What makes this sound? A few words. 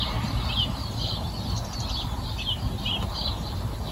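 bird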